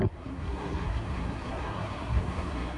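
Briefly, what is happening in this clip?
A vehicle driving along a road, its engine and road noise running steadily.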